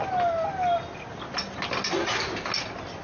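Hand-cranked gear winch of a manual railway level crossing gate being worked: a falling whine repeats about twice a second and stops about half a second in. Then come a run of sharp metallic clicks and clanks from the gears and lever.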